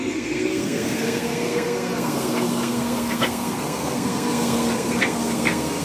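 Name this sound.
excavator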